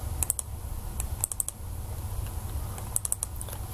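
Computer keyboard keys clicking in a few short clusters, about half a second in, around a second and a half, and again a little after three seconds, over a steady low hum.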